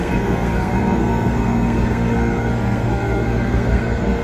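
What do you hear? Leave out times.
Passenger cars of a BNSF office car special train rolling slowly past while backing up.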